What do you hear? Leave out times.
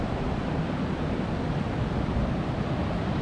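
Rushing water of a rocky stream and small waterfall, a steady even roar.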